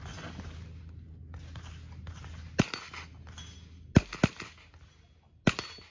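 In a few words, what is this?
rifle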